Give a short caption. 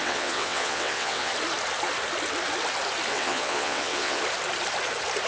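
Small river running over rocks: a steady, even rush of water, mostly high and hissy with little deep rumble.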